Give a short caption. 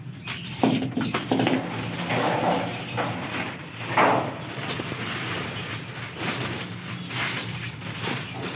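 Foil-lined plastic packaging sheet crinkling and rustling as it is handled and cut open around a new wire cage, in irregular bursts.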